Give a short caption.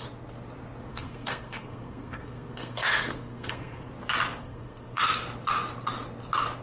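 Snow crab legs being cracked and picked apart by hand, with a scattered series of short, sharp shell snaps and clicks and wet eating sounds.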